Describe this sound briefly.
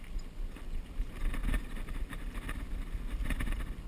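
A mountain bike riding a rough dirt trail: wind rumble on a bike-mounted action camera's microphone.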